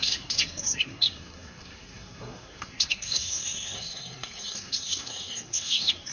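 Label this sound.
animal calls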